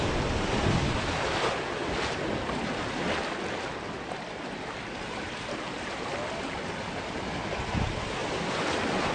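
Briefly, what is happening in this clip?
Turbulent water rushing and splashing around a camera held at the surface of a wild-river water channel, with wind on the microphone.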